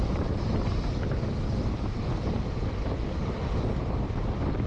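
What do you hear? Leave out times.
Indian Railways ICF passenger coach under way, heard from on board: a loud, steady running rumble of wheels on the track.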